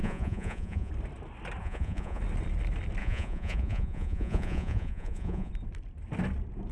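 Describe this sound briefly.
Car driving fast on a wet road, heard from inside the cabin.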